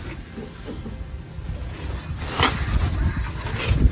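Clothing rustling and scraping on concrete, with phone handling noise, as a man shuffles on his back under a vehicle. There is one short, brighter sound about two and a half seconds in.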